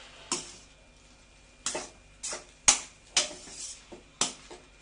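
A metal spatula clinking and scraping against a stainless steel pan as fried rice is stirred and tossed, in about nine sharp, irregular knocks. The loudest knock comes about three seconds in.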